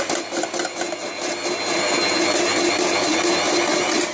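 Silvercrest SKM 550 B1 food processor's electric motor running steadily, spinning the coarse shredding disc to shred carrots, with a high whine over a steady hum.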